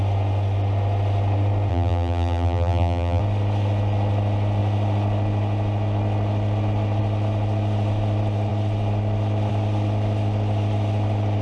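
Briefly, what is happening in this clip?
Engine running at a steady speed: a constant low hum with several steady higher tones over it.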